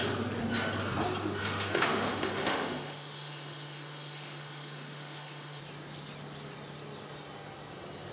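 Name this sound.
dishes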